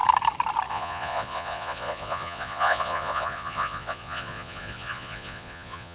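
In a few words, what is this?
pouring liquid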